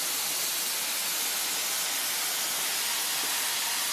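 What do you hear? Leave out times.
Oxy-fuel cutting torch burning through 4-inch-thick steel plate: a steady, loud hiss of the cutting oxygen jet blowing molten slag and sparks out through the bottom of the cut.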